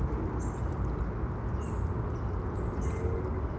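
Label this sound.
chirp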